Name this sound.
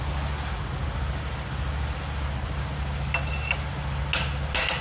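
hammer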